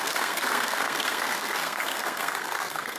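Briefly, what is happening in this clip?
A large audience applauding.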